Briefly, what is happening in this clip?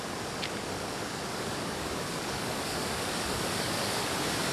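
Water rushing over a small rocky waterfall and river cascade.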